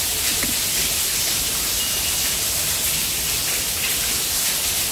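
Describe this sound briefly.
Forest ambience.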